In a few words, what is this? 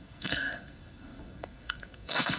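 plastic sleeve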